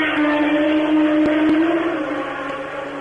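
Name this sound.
racing car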